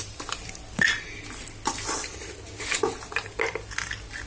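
Steel spoon scooping salad out of a stainless steel bowl into a plastic bowl: scattered clinks and scrapes of spoon against bowl, the sharpest about a second in.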